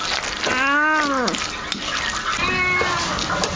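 A cat meowing: one long meow that rises then falls, about half a second in, and a fainter, shorter one around two and a half seconds in.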